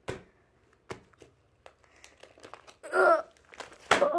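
Light taps and handling of plastic-sleeved collector albums, then two short pitched sounds about three and four seconds in, the second falling in pitch.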